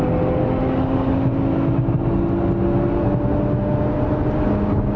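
Car engine droning at speed, heard from inside the cabin over steady road and wind noise, its pitch creeping slowly upward as it pulls.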